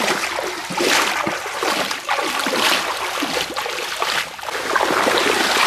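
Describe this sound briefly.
Shallow stream flowing, with a person wading through it.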